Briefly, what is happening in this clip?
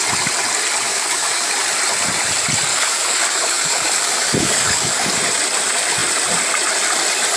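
Water flowing and splashing steadily into the fish tank of an aquaponics system, a continuous running-water trickle.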